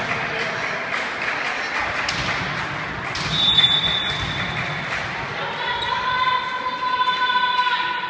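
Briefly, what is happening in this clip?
Volleyball being played in a sports hall: the ball struck and bouncing on the court and players calling out to one another, all with the hall's echo.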